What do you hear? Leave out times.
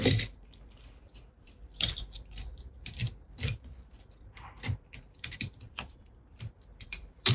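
Box cutter blade scraping and peeling bark off a Japanese white pine branch to make a jin: irregular sharp clicks and short scratches.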